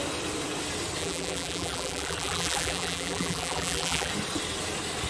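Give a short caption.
Kitchen tap running steadily into a plastic basin, with splashing now and then as hands rub and turn cassava leaves in the water.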